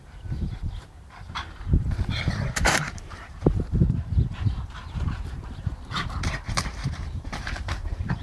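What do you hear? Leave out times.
A large black-and-tan dog making irregular low sounds while playing, with a few short, sharp sounds along the way.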